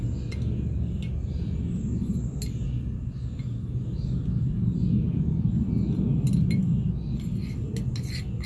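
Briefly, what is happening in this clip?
Art supplies being handled.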